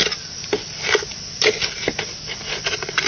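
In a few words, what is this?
insects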